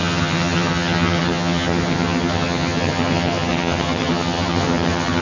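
Sea surf washing against a rocky shore: a steady rush of waves that eases slightly near the end.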